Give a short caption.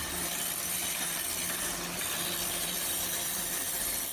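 Metal-chip briquetting press line running: a steady machine hum under continuous metallic scraping and rattling of metal chips on the slat conveyor.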